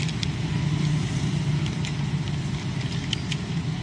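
A steady low rumble throughout, with a few faint clicks from the plastic transforming toy car being pressed into shape.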